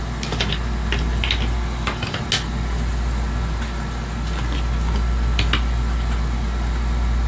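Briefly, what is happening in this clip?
A low steady room hum with a handful of light, sharp taps and clicks from a pencil and hands on paper on a tabletop.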